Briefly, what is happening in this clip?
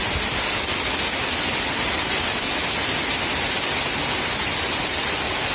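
Heavy rain falling steadily, an even hiss of drops on the surfaces around.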